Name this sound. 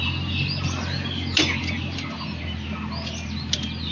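hammer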